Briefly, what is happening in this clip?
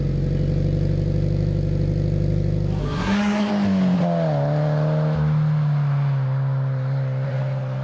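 Toyota 86's FA20 flat-four through a Remark R1 Spec titanium catback exhaust: a cold start at a steady high idle.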